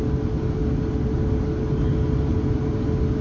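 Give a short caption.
Steady interior hum and rumble of a stationary Class 450 Desiro electric train, with a constant whine from its onboard equipment.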